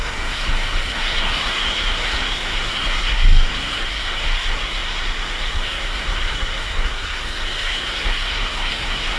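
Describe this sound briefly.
Steady outdoor hiss of water, like gentle surf.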